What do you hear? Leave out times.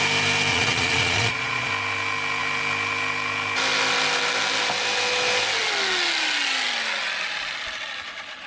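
Corded electric jigsaw running steadily while cutting a curve into a wooden shelf board, a steady motor whine.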